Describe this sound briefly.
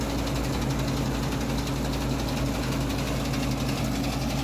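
John Deere combine harvester running steadily while it picks up windrowed seed grass with a belt pickup header: a constant engine note with machinery noise over it, unchanging throughout.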